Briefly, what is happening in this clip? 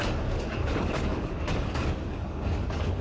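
Small museum joy train rolling along its track: a steady low rumble, with the wheels clicking over the rail joints, often two clicks close together.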